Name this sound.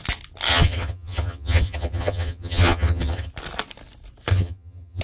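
card pack wrapper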